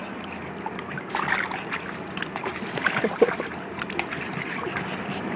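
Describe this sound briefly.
Pool water splashing and trickling, with scattered small clicks and knocks.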